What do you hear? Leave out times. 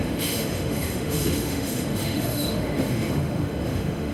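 New York City subway J train running on elevated track, heard from inside the car: a steady rumble of wheels on rail.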